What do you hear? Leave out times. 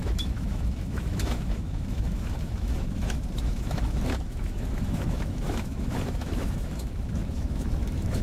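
Car driving slowly over an unpaved gravel road, heard from inside the cabin: a steady low rumble of engine and tyres, with frequent small clicks and knocks from the rough surface.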